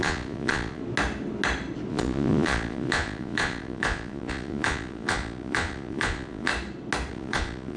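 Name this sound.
hammer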